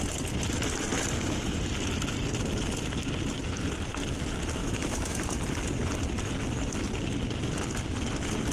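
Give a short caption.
Mountain bike being ridden over a rough dirt track: a steady rushing noise of tyres and wind, broken by many small rattles and knocks from the bike.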